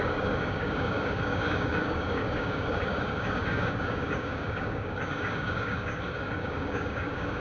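Motorcycle riding at a steady cruising speed: engine running evenly under a constant rush of wind noise.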